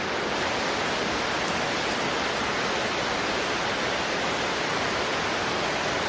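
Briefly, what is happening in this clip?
Heavy rain falling steadily on a garden and shade netting: a dense, even hiss that holds constant throughout.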